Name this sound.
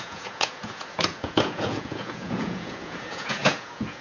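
handling clicks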